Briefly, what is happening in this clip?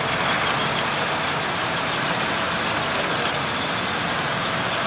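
O-gauge model freight train running along three-rail track behind a Lionel Legacy C&O 2-8-2 Mikado steam locomotive: a steady mechanical rumble and hiss from the wheels and the locomotive's sound system.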